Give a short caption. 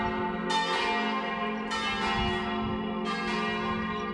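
Four swinging church bells in G-flat, rung together in the Tyrolean style as a full peal.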